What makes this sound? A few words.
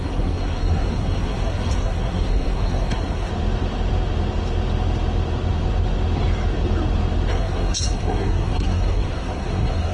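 cat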